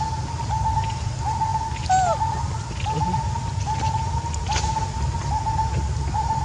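A bird calling over and over in short, quick groups of high notes, a little more than one group a second, over a low steady outdoor rumble. About one and a half seconds in there is a louder falling squeak.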